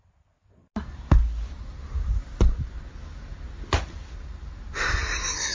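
A dog's paw slapping down on a person's hand, three sharp slaps about a second and a quarter apart, the first the loudest, after a second and a half of near silence. A steady rush of noise follows near the end.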